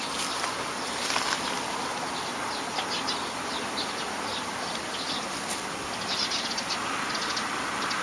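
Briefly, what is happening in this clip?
Shiba Inu sniffing with its nose in dry grass: faint, scattered crackling and rustling of dead stalks.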